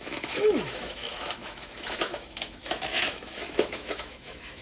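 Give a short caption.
Rustling and light knocks of things being handled on a kitchen counter.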